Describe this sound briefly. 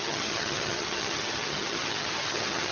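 A tall waterfall pouring steadily: an even, unbroken rush of falling water, heavy in hiss.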